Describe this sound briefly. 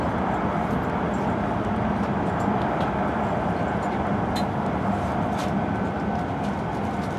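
Cabin running noise of an E5 series Shinkansen travelling at speed: a steady rush and rumble with faint steady whine tones and a few sharp clicks.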